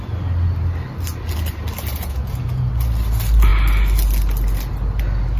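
Crinkling and rustling of a plastic package and a pack of rolling papers being handled while a joint is rolled, with scattered sharp crackles. A low rumble comes in about two and a half seconds in.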